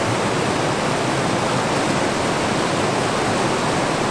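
Mountain stream rushing down small whitewater cascades over rock ledges: a steady, even rush of water.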